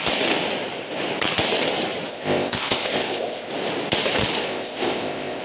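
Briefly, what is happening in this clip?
A ground-launched firework shooting sparks skyward, hissing and crackling densely.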